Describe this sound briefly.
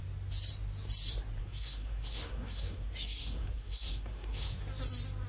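House sparrow chirping.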